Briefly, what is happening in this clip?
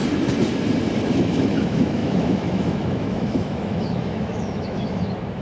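A freight train of open wagons rolling past on the rails.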